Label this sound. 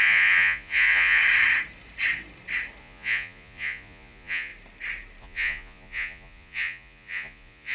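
model locomotive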